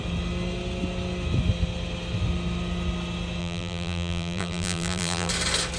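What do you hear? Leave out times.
Tow truck engine running steadily.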